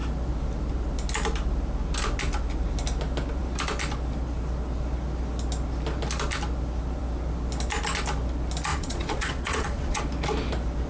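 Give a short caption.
Computer keyboard keys tapped in short, irregular clusters of clicks, with a steady low fan hum underneath.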